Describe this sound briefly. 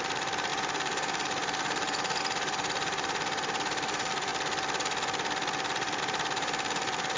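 Super 8 film projector running steadily, a constant mechanical whirr with a steady whine on top.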